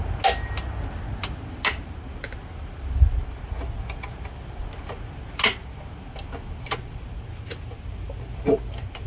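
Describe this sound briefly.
Sharp clicks and light knocks, a dozen or so at irregular intervals, from hands working the controls of a Partner K700 two-stroke cut-off saw while priming it before a start; the engine is not running.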